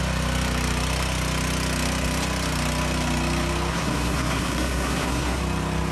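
Small petrol engine of a walk-behind rotary tiller running steadily as its tines churn through wet concrete mix.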